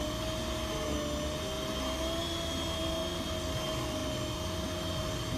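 Electric hand mixer running steadily with a constant whine, its twin beaters whipping marshmallow mixture that has reached a thick, fluffy stage.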